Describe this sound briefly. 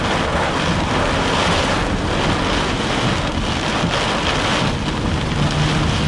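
Heavy rain and wind lashing a car, heard from inside the cabin.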